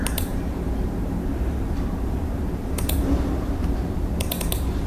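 Computer mouse clicking a handful of times, some clicks in quick pairs, over a faint low hum.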